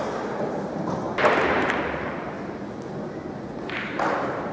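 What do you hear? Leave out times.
Pool balls and cue on a 9-ball table.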